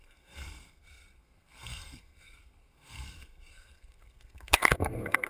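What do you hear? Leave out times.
Water sloshing and gurgling around an underwater camera as a spearfisher moves.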